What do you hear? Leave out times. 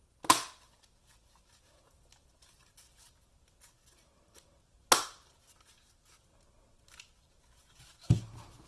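The snap clips of a UE Roll speaker's casing clicking into place one by one as the halves are pressed together around the edge.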